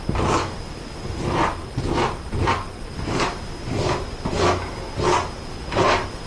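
The flat back end of a plastic caulk tube scraping over textured drywall in about ten short, quick strokes, smoothing wet caulk into a repaired corner; the stroke about five and a half seconds in is the loudest.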